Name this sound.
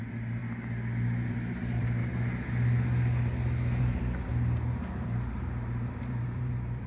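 vehicle engine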